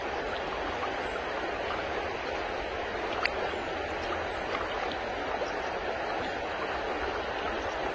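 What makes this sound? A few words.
river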